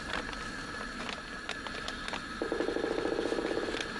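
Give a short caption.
Two-burner camp stove hissing steadily under pots of water heating, with scattered sharp crackles and clicks.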